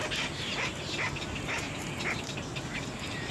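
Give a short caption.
Little egret chicks in the nest giving short, sharp chattering calls and clicks, scattered through.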